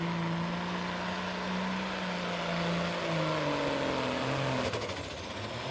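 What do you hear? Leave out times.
International pulling tractor's turbocharged diesel engine revving up to launch a pull.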